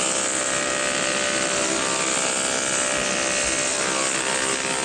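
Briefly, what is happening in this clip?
Electric dog grooming clippers buzzing steadily as they shave down the fur on the top of a Brittany spaniel's head.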